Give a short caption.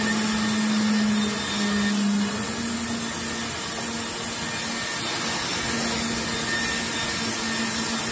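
Circular rip edger saw running as boards are fed through it by the chain conveyor and feed rollers: a steady mechanical drone with a constant low hum.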